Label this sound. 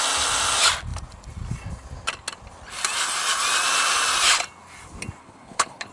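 cordless drill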